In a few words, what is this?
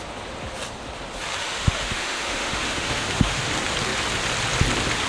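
rain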